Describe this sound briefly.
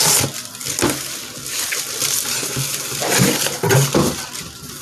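Clear plastic packaging bags crinkling and rustling as wrapped items are lifted out of a cardboard shipping box.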